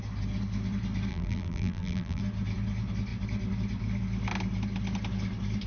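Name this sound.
car engine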